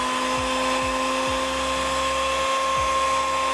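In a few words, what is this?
hand mixer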